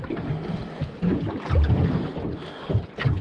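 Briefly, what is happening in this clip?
A small boat on choppy water: water slapping against the hull, wind buffeting the microphone, and a few low thumps.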